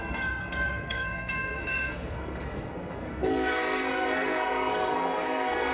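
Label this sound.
train horn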